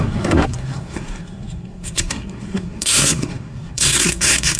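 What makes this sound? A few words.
zip tie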